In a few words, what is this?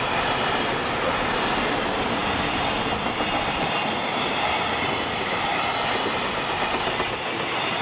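freight train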